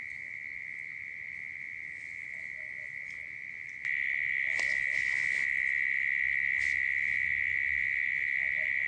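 Night insects calling in a steady, unbroken high-pitched chorus, which gets suddenly louder about three and a half seconds in. A few faint clicks sound over it.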